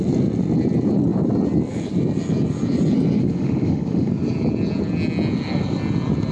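Lazer 25cc petrol engine of a large scale Chipmunk radio-control model plane running steadily in flight, with propeller drone.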